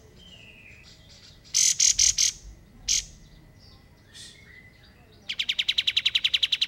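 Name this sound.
bulbul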